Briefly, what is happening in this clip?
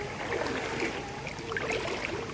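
Steady hiss and patter of heavy rain and floodwater.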